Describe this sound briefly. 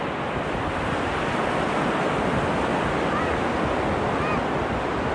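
Ocean surf breaking and washing across a shallow sandy beach.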